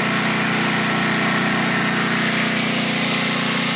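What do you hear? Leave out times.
Briggs & Stratton 11 hp generator engine running steadily on natural gas through a tri-fuel carburetor conversion, at about 3,600 rpm. It runs loud and even, the mixture opened up enough to run smoothly.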